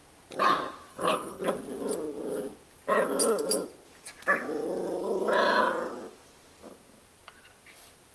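Puppy growling in play while mouthing a toy, in three rough spells over about six seconds, the first starting with a sharp, loud onset.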